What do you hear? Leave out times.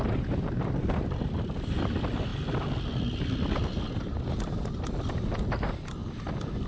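Wind buffeting an action camera's microphone while a cyclocross bike is ridden at race pace, under a heavy low rumble, with scattered knocks and rattles from the bike bouncing over rough ground.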